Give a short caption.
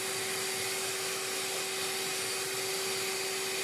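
Mondial Prática 400 W stand mixer running at a steady speed, its beaters whisking eggs and sugar into batter, with a steady motor whine.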